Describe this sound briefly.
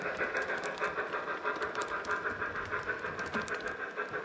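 O gauge model trains running on three-rail track: a steady rolling rumble and whine with scattered clicks from the wheels at rail joints.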